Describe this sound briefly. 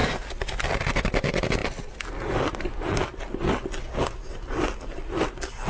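Bar ice dusted with matcha powder being bitten and chewed, picked up close by a clip-on microphone: a dense run of sharp, irregular crunches and cracks as the ice breaks between the teeth.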